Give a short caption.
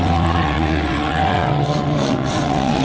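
Two Toyota Land Cruiser engines revving hard while climbing sand dunes, their pitch rising and falling again and again, sometimes overlapping.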